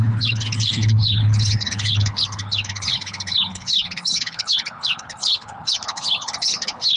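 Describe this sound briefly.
Small birds chattering.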